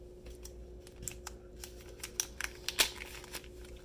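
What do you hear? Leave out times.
Small plastic zip bags being handled and opened.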